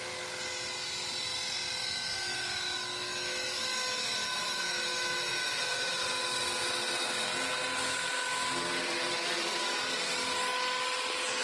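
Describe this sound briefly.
HK 450 PRO TT, a 450-size electric RC helicopter, in flight: the steady high whine of its brushless motor and drive gears, made of several tones held together. The pitch shifts slightly as it manoeuvres.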